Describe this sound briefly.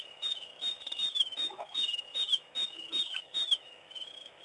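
Night chorus of crickets trilling in quick, uneven pulses, with frequent sharp clicks throughout.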